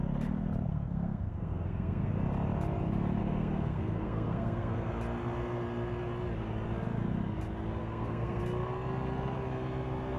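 Motorcycle engine running steadily while ridden off-road, its pitch dipping a little midway and then climbing slowly.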